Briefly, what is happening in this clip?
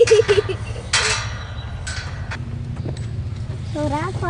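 Liquid poured from a bucket into a fence post hole around a wooden post, sloshing as it fills the hole, among scattered knocks and clicks of work.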